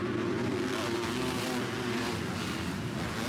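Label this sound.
motocross bikes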